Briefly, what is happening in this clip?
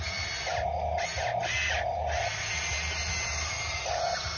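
Huina 580 RC hydraulic excavator's electric pump running with a steady whir, and a higher whine coming in several short spells as the arm and bucket are worked.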